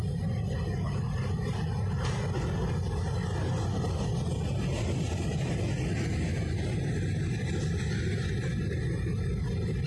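Norfolk Southern freight cars (boxcars and covered hoppers) rolling steadily across a steel girder bridge, a continuous low rumble of wheels on rail.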